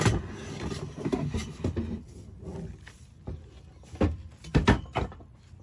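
Thin-walled aluminium Flagpole Buddy pole sections being handled: rough scraping and rubbing, with sharp hollow knocks, several in quick succession about three and a half to four and a half seconds in.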